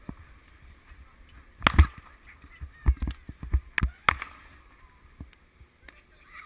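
Wearable-camera microphone rumbling in the wind while sliding through chopped-up powder snow, with sharp knocks and thumps as the rider hits snow clumps: a cluster about one and a half seconds in, then several more in quick succession a second or so later.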